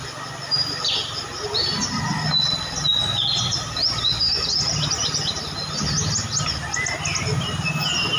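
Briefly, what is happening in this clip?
Several birds calling and chirping in tropical forest, many short, quick-fire trills and chirps coming and going throughout, over a steady high insect drone.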